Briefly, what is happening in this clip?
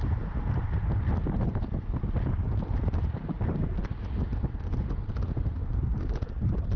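Wind buffeting the microphone of a bicycle-mounted action camera riding at speed in a bunch of road cyclists, a loud steady low rumble.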